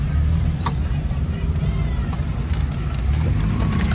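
Steady low engine and road rumble heard from inside a vehicle's cabin while it drives slowly through town traffic, with a single sharp click about a second in.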